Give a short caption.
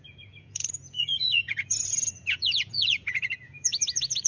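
A caged tledekan gunung, a blue flycatcher, singing in full voice: long runs of fast trills and whistled notes that swoop up and down, broken by a few short pauses.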